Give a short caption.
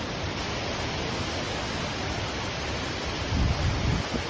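Steady rush of Shiraito Falls, many thin cascades pouring down a cliff, together with a shallow stream running over rocks.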